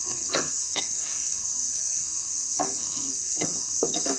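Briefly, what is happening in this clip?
Steady high-pitched insect chorus, like crickets, with people talking at times and scattered knocks and taps.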